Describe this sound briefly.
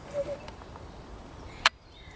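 Outdoor woodland ambience: small birds chirping and calling in short high notes over a steady low background rumble.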